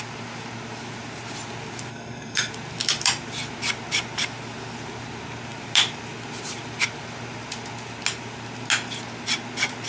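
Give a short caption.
Copper-tipped pressure flaker shearing the edge of an obsidian biface.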